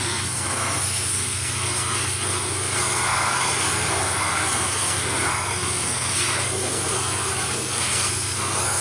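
Yamaha Mate 50 (V50) moped's small two-stroke single-cylinder engine idling steadily, then switched off about a second before the end, cutting out suddenly.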